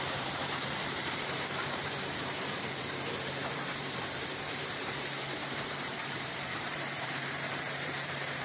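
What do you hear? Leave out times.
Soybean seed-sorting machine running steadily: an even hiss of soybeans pouring and rattling through its chutes and sieves over a low motor hum.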